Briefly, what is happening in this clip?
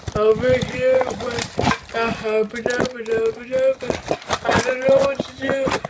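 A person's voice making wordless sounds in short, level held notes, with frequent sharp clicks and knocks from things being handled.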